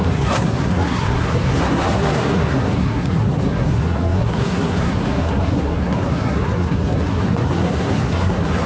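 Steady low drone of a motorboat engine out on the water, over a hiss of wind and water.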